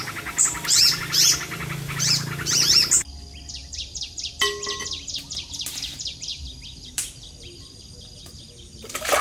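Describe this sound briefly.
Water poured into a basin.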